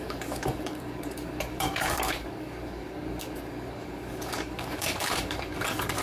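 Plastic packet of vacuum-packed sun-dried tomatoes crinkling and rustling as it is opened and handled, in a few short bursts, the loudest about two seconds in.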